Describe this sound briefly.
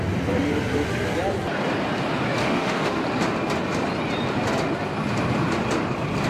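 Busy street ambience: many voices chattering over the running of motorcycles, buses and other vehicles in heavy traffic.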